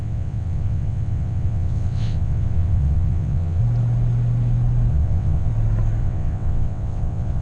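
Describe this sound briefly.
Car running along a road, heard from inside the car: a steady low engine drone over tyre rumble.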